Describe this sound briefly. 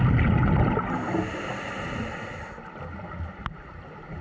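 Scuba regulator breathing heard underwater.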